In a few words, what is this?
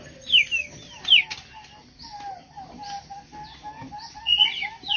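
water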